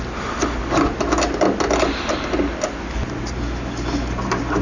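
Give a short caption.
Light, irregular metallic clicks and ticks of a 5 mm Allen key working out the bolts at the front of a motorcycle fuel tank, over a steady low hum.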